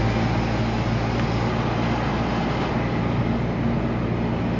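Steady engine hum and tyre-and-road noise heard inside the cabin of a moving Volkswagen car.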